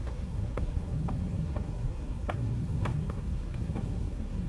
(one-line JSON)
{"title": "salveytal: geesower weg - the city, the country & me: great spotted woodpecker", "date": "2014-01-04 13:07:00", "description": "the city, the country & me: january 4, 2014", "latitude": "53.26", "longitude": "14.36", "timezone": "Europe/Berlin"}